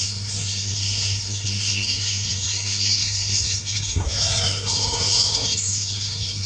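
A kitten meows once, a drawn-out call of about a second and a half that rises, wavers and falls away, a little after four seconds in.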